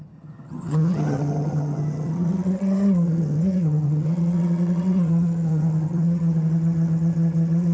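A 5-inch FPV racing quadcopter's brushless motors whining. The sound falls away for about a second near the start as the throttle is chopped, then swoops back up and holds fairly steady with small wavers in pitch.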